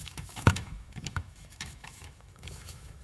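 Sheets of paper being handled at a lectern: scattered rustles and small taps, with one sharper knock a little under a second in.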